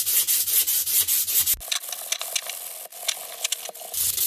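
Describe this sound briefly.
Emery cloth rubbed by hand back and forth along a rusty suspension shaft to polish off the rust.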